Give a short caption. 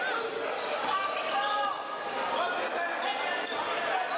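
Basketball game in a gym hall: crowd chatter and shouts.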